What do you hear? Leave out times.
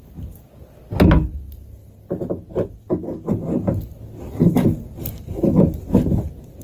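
A screwdriver and a gloved hand prying and pushing a cracked, pushed-in ABS plastic black tank back into shape: irregular knocks and rubs on the plastic.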